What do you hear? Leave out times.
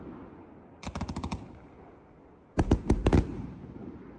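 A 365-shot fireworks cake firing.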